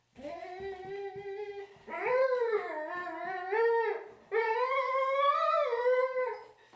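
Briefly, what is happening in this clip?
A dog making long, drawn-out whining, howl-like vocalizations.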